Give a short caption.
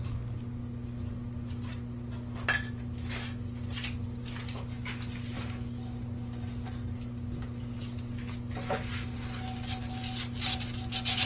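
Hand sanding with sandpaper, scuffing the surface of a fiberglass rocket airframe tube along a fin root to key it for epoxy fillets.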